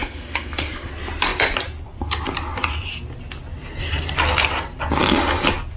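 Screwdriver prying at the metal spring on a 2009 Toyota Corolla's stock shifter assembly: a run of small irregular metallic clicks and scrapes, with a louder clack about five seconds in.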